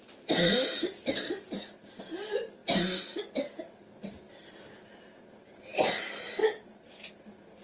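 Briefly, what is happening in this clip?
A person coughing.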